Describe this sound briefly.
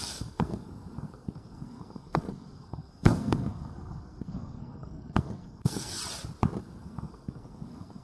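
Consumer firework rockets launching with short whooshes and bursting overhead in a run of about a dozen sharp bangs, with crackling between the reports.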